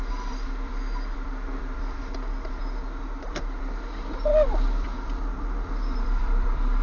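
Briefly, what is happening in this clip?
Steady running noise of a car on the road, heard from inside the cabin.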